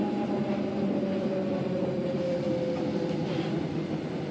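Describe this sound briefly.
Inside a Thameslink electric train slowing into a station: steady running noise with a motor whine that falls slowly in pitch as the train brakes.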